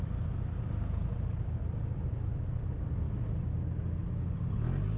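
Off-road 4x4 engine running steadily, a low rumble, its note firming up slightly near the end.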